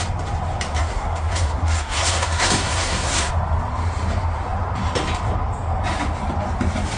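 Tissue paper rustling and cardboard gift boxes being handled, with bursts of crinkling, a quieter stretch midway, then more rustling near the end, over a steady low hum.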